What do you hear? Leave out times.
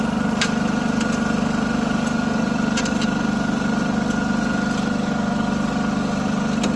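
Salsco mini asphalt paver running steadily as it lays asphalt: a constant engine hum with a steady high whine on top and a few light clicks.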